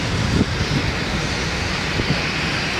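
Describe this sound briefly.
Jet airliner's engines running in a steady rumble.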